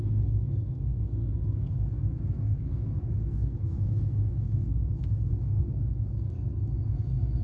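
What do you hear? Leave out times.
Steady low rumble of road and engine noise inside a moving car's cabin.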